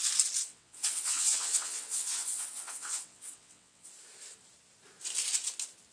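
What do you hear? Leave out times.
Dry autumn leaves rustling and crackling in irregular bursts as a ferret scampers and burrows through them. The rustling comes on and off.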